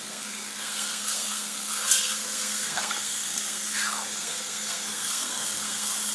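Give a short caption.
Busy dental office ambience: a steady hum of dental equipment such as suction.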